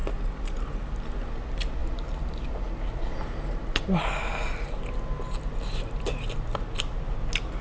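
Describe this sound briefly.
Close-miked chewing of spicy instant noodles.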